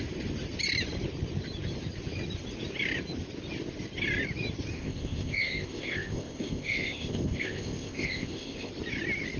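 Birds chirping, short high calls about one or two a second, over a steady low rumble of wind on the microphone.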